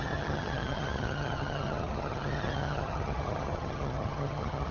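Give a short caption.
Motorcycle riding slowly through a road tunnel: a steady low engine and road rumble.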